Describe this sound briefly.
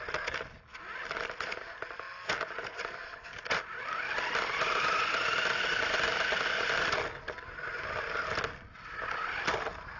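Radio-controlled car driving on asphalt: its motor whines, rising in pitch as it speeds up, over tyre and road noise.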